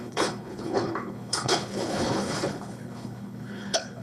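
Metal spoon clinking against a glass bowl: a handful of separate sharp clinks and knocks, the strongest right at the start, about one and a half seconds in, and just before the end.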